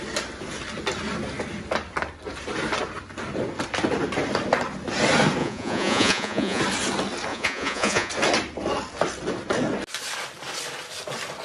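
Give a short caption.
Ice skate blades scraping and cutting across a backyard rink's ice, stroke after stroke.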